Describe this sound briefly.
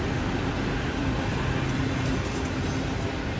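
Steady rumble of a freight train's loaded autorack cars rolling past on steel wheels.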